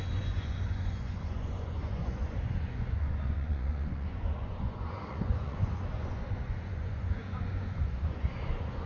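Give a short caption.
Steady low rumble of outdoor background noise throughout, with faint, distant voices from the pitch now and then.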